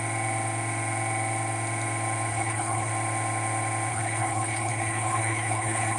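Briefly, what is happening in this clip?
Sapphire HD 5870 graphics card's squirrel-cage blower fan running, a steady whine over a low hum, its pitch creeping slowly higher. The noise comes from a loose fan bearing that jiggles from side to side.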